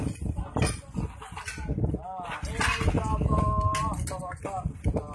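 Voices calling out in long, drawn-out tones around the middle, with sharp knocks and clinks of broken masonry and debris being handled.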